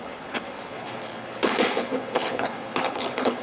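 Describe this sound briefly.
Scattered clicks, knocks and rattles of a motorcycle seat's plastic base being pushed down and worked onto the frame and fuel tank, which does not fit.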